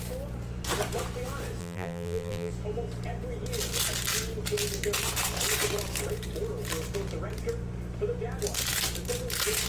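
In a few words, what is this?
card pack wrapper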